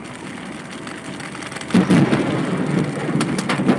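Steady rain and road noise from a car driving in a downpour. About halfway through, a sudden loud thunderclap breaks in and keeps crackling, with several sharp cracks near the end. It is heard as video playback over an online call.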